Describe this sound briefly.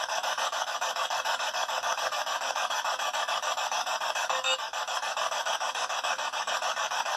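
P-SB7 spirit box scanning through radio frequencies and playing through a small foam-covered speaker: a steady, harsh static hiss, thin with no bass, broken now and then by short chopped fragments of radio sound.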